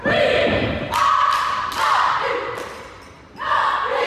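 A cheerleading squad shouting a chant in unison in four loud bursts, with heavy thuds on the floor mat.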